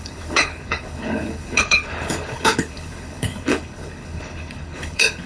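Metal spoons and forks clinking and scraping against ceramic plates and bowls while people eat, about half a dozen separate clinks.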